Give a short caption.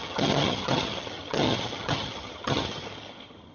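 Aerial firework shells bursting in a rapid run of sharp bangs and cracks.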